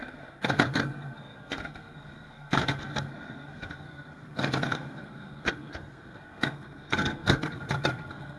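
Aerial fireworks shells bursting: about a dozen sharp booms at irregular intervals, some in quick pairs, over a steady low hum.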